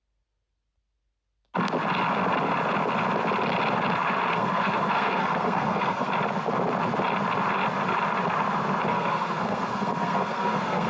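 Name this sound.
trail camera recording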